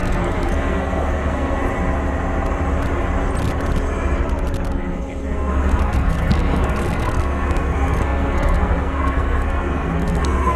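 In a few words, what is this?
loader engine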